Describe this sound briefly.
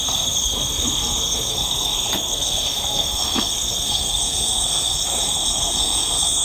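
Outdoor insect chorus, a steady high-pitched buzzing with faint rustles underneath.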